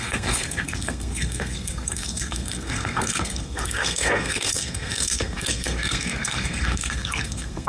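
A serval chewing and crunching a raw chicken wing taken from a hand: faint, irregular crackling bites, busiest about three and a half to five and a half seconds in.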